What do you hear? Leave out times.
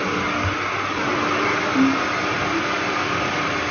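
Hand-held hair dryer running steadily, an even rush of air with a faint hum.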